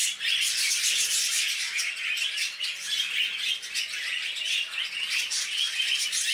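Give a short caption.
Budgerigar chattering, a continuous stream of rapid squawks and chirps.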